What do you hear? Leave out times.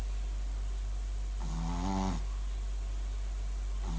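Shih tzu snoring in its sleep.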